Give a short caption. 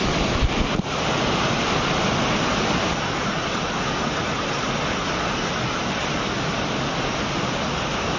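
Small waterfall on a swift stream, water rushing and splashing over rocks in a steady, unbroken rush.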